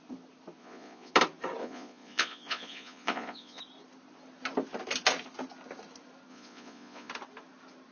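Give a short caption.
Irregular knocks, clicks and scrapes as the window regulator frame of an Audi A6 C5 front door is worked loose and pulled out of the door.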